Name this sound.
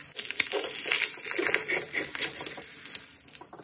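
frying egg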